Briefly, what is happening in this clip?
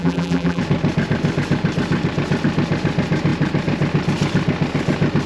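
Fishing boat's engine running at low speed with a steady, pulsing beat.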